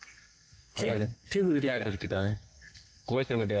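A steady high-pitched drone of insects chirring in grassland. A man's talk comes over it from about a second in for a second and a half, and again near the end.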